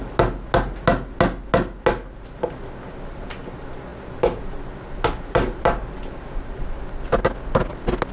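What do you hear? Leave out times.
Wooden mallet striking a chisel in a long series of sharp knocks, chipping bark off the live edge of a wood slab.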